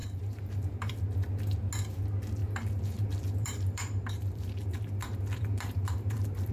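Metal spoon stirring raw minced chicken filling in a ceramic plate, clinking and scraping against the plate in irregular strokes, about two a second.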